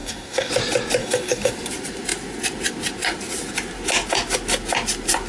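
Foam ink blending tool being flicked and dabbed against the edges of a small piece of paper to ink and age its raw white edges. It makes runs of light, quick taps, about five a second at first, then a pause and a denser run in the second half.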